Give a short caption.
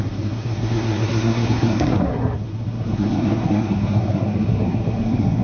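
A 1966 Ford Thunderbird's V8 idling steadily.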